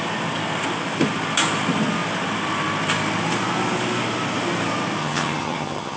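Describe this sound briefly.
Kubota MU5702 57-horsepower diesel tractor engine running steadily under load as it pulls a disc plough through dry, lumpy soil.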